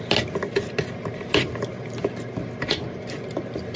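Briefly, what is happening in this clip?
Chef's knife chopping apples and sweet potato on a plastic cutting board.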